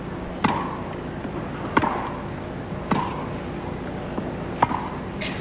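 Tennis rally on grass: four sharp racket strikes of the ball, a second or so apart, over a steady faint crowd-and-broadcast background.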